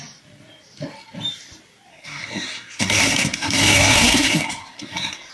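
Sewing machine stitching a patch pocket onto a shirt front in one short run of about two seconds, starting about two and a half seconds in and stopping before five. A few light clicks of the cloth being handled come before it.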